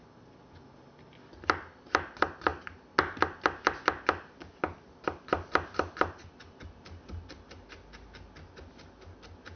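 Chef's knife chopping rapidly on a wooden cutting board, mincing green onion and other aromatics. Loud, evenly spaced strikes start about a second in, about four a second. After the middle they become lighter and quicker.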